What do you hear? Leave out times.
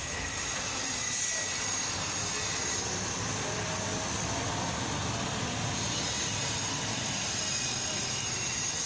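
Concrete mixer truck's diesel engine running as it manoeuvres, with a steady high-pitched whine over the engine noise.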